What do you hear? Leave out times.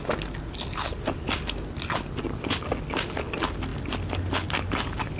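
Close-miked mouth sounds of biting and chewing crisp lettuce, with many sharp crunches throughout.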